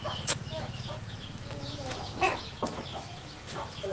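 Chickens clucking in the yard, with short high bird chirps and a few sharp clicks, the loudest about half a second in.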